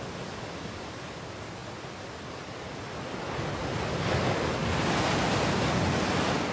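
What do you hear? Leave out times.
Heavy storm surf on the Black Sea.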